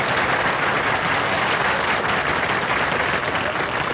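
Studio audience applauding, a dense, steady clapping of many hands.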